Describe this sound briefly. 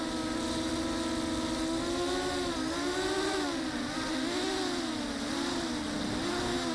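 Racing quadcopter's brushless motors and propellers whining as it flies, the pitch rising and falling constantly with the throttle, heard from its onboard camera.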